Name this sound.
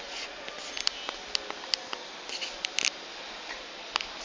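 taps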